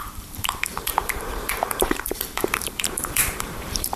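Mouth and tongue clicks made close to a binaural microphone, coming as irregular sharp clicks several times a second, with the loudest a little past three seconds in.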